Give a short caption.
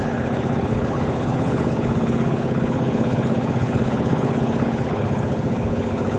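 Engine of a motorized outrigger boat (bangka) running steadily at a constant pitch.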